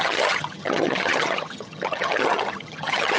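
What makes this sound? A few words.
footsteps in water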